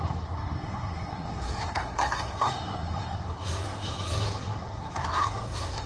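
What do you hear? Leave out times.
Sharp metallic clicks and clinks as a transmission filter is worked onto the exposed valve body of an automatic transmission.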